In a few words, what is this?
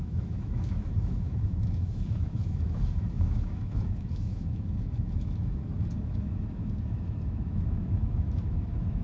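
car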